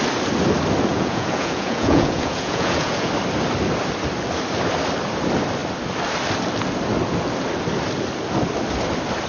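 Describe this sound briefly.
Choppy sea washing against the shore, with steady wind buffeting the microphone.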